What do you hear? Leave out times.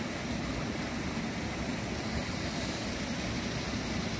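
Steady rush of a rain-swollen stream, a continuous even hiss of flowing water with no distinct splashes or knocks.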